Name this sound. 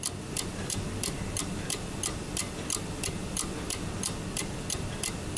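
clock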